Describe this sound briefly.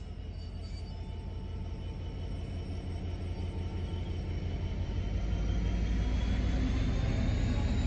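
Diesel locomotive passing with its train.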